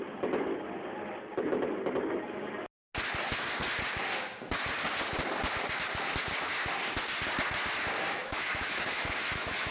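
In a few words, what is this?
firecrackers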